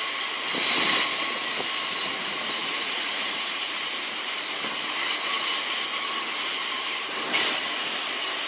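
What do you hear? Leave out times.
Heathrow Express Class 332 electric multiple units moving out of the station: a steady, high-pitched whine of several tones held together over running noise.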